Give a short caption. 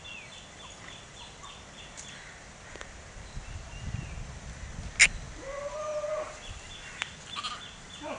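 Farmyard sounds.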